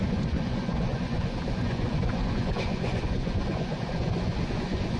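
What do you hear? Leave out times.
Passenger train coaches running at speed, heard from an open doorway: the wheels clatter over the rail joints under a steady rush of wind.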